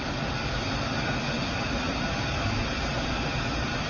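Steady hiss of steam from a stationary 0-6-0 tank steam locomotive.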